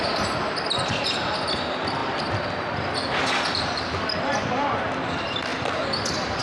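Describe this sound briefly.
Basketball bouncing on a hardwood gym court during a game, with sharp knocks scattered through and indistinct voices of players in a large hall.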